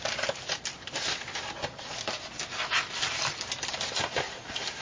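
Plastic Ziploc bag crinkling and rustling in the hands, with scattered small clicks, as a necklace is slid back into it.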